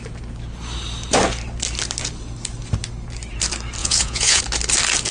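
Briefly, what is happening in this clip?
Plastic and foil card-pack wrappers crinkling and tearing as trading cards are unwrapped and slid into plastic sleeves.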